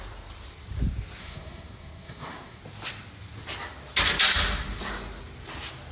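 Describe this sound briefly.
Footsteps on a hard stone floor with the bumps and rumble of a handheld phone being carried.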